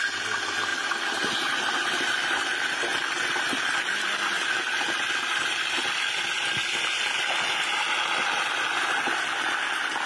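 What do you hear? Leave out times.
Goat meat frying in hot oil in a metal pot over a wood fire: a steady sizzling hiss that starts abruptly.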